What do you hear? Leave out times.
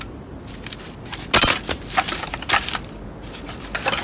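Scattered knocks and clatter of firewood and wooden kitchen objects being handled and set down.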